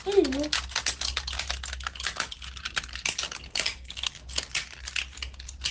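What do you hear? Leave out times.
Small plastic Tobot mini transforming toys being twisted and snapped between car and robot form by hand: a rapid, irregular run of small plastic clicks and snaps.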